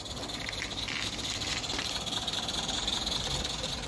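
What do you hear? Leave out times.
Garden-railway model train of locomotive and coaches running along the track.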